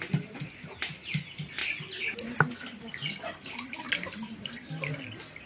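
Small birds chirping, with scattered light knocks and scrapes from a stone pestle crushing spices on a flat grinding stone.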